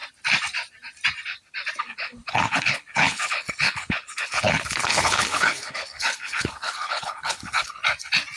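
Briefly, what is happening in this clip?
Dog panting hard through clenched jaws as it hangs and tugs on a spring-pole rope toy, with many short clicks scattered through.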